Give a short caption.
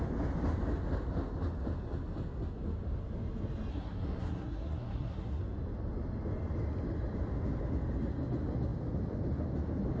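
Freight train of autorack cars rolling past close by: a steady, loud rumble and clatter of steel wheels on rail. A few times there are brief, higher-pitched wheel squeals.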